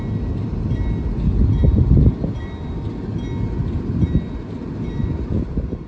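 Indian Pacific diesel locomotive idling with a low rumble, swelling about one and a half seconds in, while a faint chiming tone repeats about once a second behind it.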